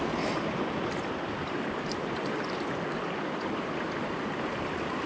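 Small mountain freestone creek running over rocks and riffles: a steady rush of water, with a few faint ticks.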